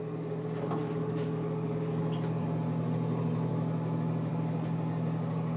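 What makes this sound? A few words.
exhaust fan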